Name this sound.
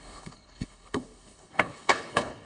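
hose clips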